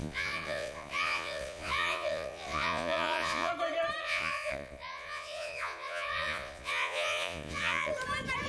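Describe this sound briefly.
Children's high-pitched voices in a kabaddi game.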